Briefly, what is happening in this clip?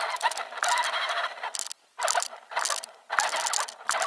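Motor and gear drivetrain of a 1:6 scale RC 4x4 truck whining as it drives over rough ground, its pitch wavering with the load.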